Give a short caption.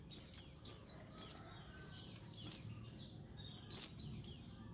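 Female white-eye (pleci) calling busily.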